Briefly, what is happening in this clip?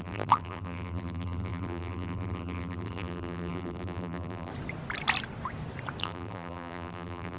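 Small splashes and drips of river water as a landed smallmouth bass is handled in the water beside a landing net, over a steady low rush of the river.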